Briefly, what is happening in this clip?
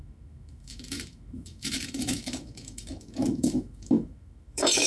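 Small stone runes clicking and clattering together as they are handled and gathered on a cloth.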